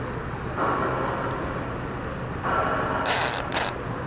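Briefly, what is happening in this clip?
A spinning fishing reel worked by hand: several short bursts of rapid clicking and whirring as the spool and handle turn.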